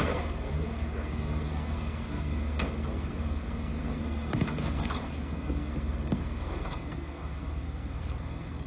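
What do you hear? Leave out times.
Jeep Wrangler's engine running low and steady as it crawls down a rocky trail.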